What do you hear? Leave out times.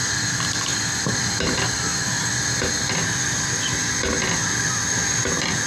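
Wooden spoon stirring thick barley-flour porridge in a stainless steel saucepan: irregular scrapes and knocks of the spoon against the pan, over a steady background hum.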